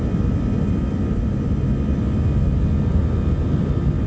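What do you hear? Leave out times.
Airbus A320 jet engines at takeoff power, heard from inside the cabin. A loud, steady rumble with several whining tones above it continues as the airliner rolls down the runway, lifts off and climbs away.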